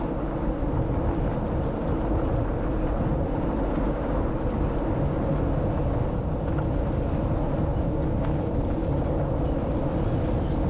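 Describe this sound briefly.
Wind buffeting the microphone of a camera on a moving bicycle, over the steady rumble of tyres rolling on a gravel road.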